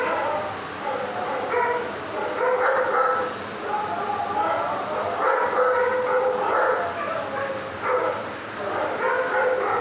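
Dog whining and yipping at a caged cat, a string of short, pitched cries repeating about every half second to a second.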